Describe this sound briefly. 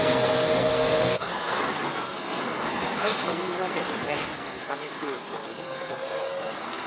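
Jet airliner noise at the stand.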